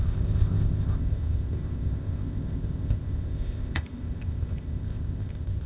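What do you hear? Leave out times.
Car engine and road noise heard from inside the cabin.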